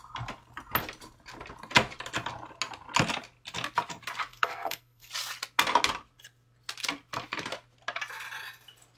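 Hard plastic cutting plates of a manual die-cutting machine clattering and knocking as they are handled and the machine is moved about: a string of irregular clicks and knocks.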